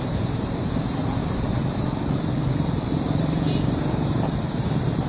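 Motorcycle and scooter engines idling and moving slowly in close traffic, a steady mix of low engine hum and road noise.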